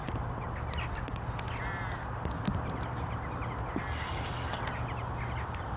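Scattered short, harsh bird calls, with a steady low wind rumble on the microphone underneath.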